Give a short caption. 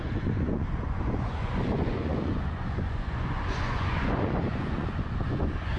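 Wind buffeting a helmet-mounted camera's microphone while cycling: a loud, fluttering low rumble.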